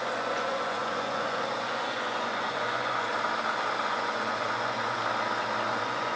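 Steady hum and hiss of aquarium aeration: an air pump running and air stones bubbling in the tank, with no change in level.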